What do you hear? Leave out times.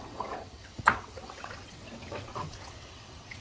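Thin peanut butter soup sloshing and dripping as a spatula stirs it in a pot.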